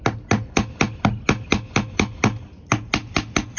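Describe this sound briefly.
Hammer blows on a drift, knocking out the old shaft seals from a Yanmar SD20 saildrive leg.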